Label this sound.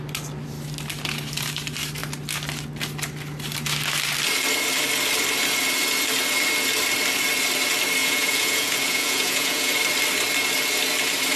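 band saw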